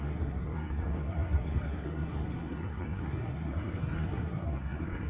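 Single-drum road roller's diesel engine running with a steady low rumble, with faint short high tones repeating about once a second.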